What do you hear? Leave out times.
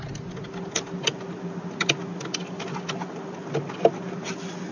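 Repeated metallic clicks and clinks from a ratchet and socket running nuts onto the shifter mounting-plate studs, with occasional dull knocks.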